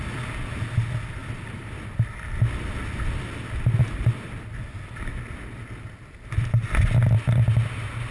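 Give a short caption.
Skis hissing and scraping over packed snow on a downhill run, with wind buffeting the action camera's microphone in gusty low rumbles.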